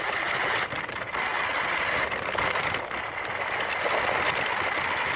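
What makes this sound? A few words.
RC car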